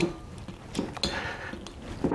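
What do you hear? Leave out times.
Metal masher pressed repeatedly into avocado in a glass bowl: irregular clinks and taps of the masher against the glass, about seven in all.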